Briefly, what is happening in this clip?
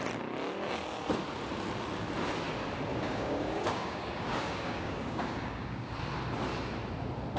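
Several muscle cars driving past one after another, each engine revving up and falling away in turn, with a few sharp pops.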